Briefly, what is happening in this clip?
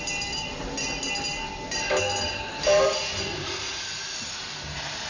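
Steam locomotive No. 967 sounding at rest.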